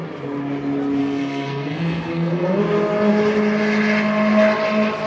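Sports car engine running hard as the car speeds down the track, its pitch stepping up twice and then holding steady while it grows louder to a peak near the end.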